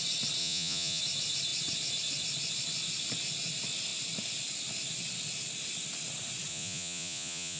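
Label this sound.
water, insects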